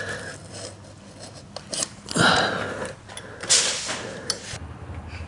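Utility knife cutting vinyl lino flooring to fit along an edge: a few short scraping cuts with pauses between them.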